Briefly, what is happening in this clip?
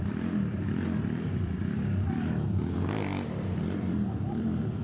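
Honda Titan motorcycle's single-cylinder four-stroke engine, bored out to 70 mm and 222 cc, running at low revs as the bike rolls slowly. The engine note stays steady, with no big rev.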